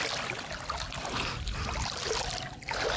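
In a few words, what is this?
wading footsteps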